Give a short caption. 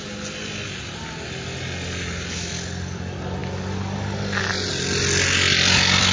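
Street noise: a steady low hum.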